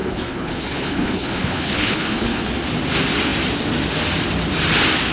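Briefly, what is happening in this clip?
Steady wind noise on the microphone, with a few short rustles during outdoor garden work.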